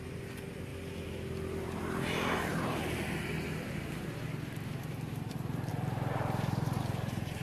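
A motor vehicle engine running close by, with a steady low hum that swells about two and a half seconds in and again, louder, near the end, as vehicles pass.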